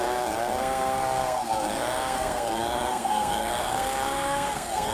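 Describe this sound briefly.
Chainsaw running under load while ripping a log lengthwise into planks. Its pitch sags and recovers several times as the bar bites into the wood.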